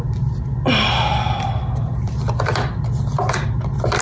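Tarot cards being handled and laid down: a soft breath about a second in, then a few light card clicks in quick pairs in the second half.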